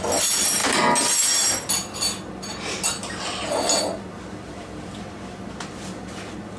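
Kitchen dishes and utensils clattering and clinking, with short metallic rings, for about the first four seconds; then it goes quiet apart from a low steady hum.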